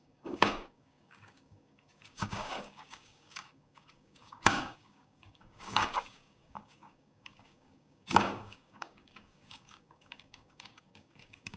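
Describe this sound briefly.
Origami paper being folded and creased by hand on a cutting mat.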